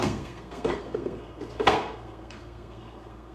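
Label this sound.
scraping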